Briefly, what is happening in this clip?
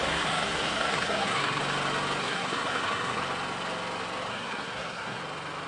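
Champion 220-volt open-frame inverter generator running steadily at idle. The engine sound fades gradually as the generator is wheeled away.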